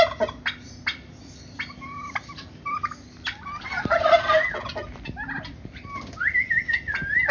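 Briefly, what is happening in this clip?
Domestic turkey toms gobbling.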